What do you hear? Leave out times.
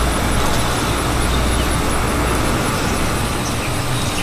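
Outdoor ambience.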